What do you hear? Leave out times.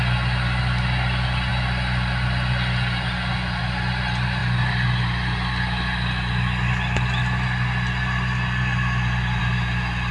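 Tractor diesel engine running steadily under load as it pulls a bed-forming implement through tilled soil.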